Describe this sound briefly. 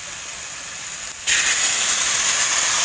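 Grated coconut and sugar sizzling quietly in a hot steel pan.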